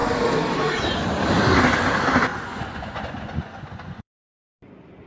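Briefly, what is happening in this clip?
Passenger train passing close by at speed.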